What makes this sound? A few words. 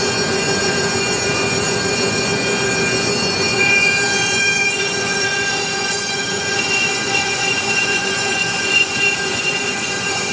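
CNC router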